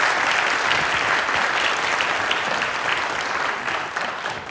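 Audience applauding steadily, thinning into a few scattered claps near the end.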